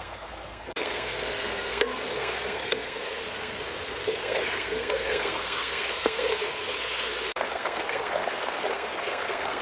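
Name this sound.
stream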